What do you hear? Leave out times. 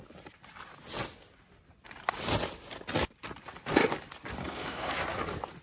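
Nylon tent fabric and gear bags rustling and scraping as bundles, a rolled sleeping bag and a backpack are pushed in through the tent door and dropped on the tent floor, in uneven bursts with a few soft thuds.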